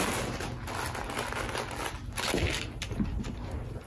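Clear plastic poly bag crinkling as a pair of pants is pulled out of it, with one sharper, louder rustle about two and a half seconds in.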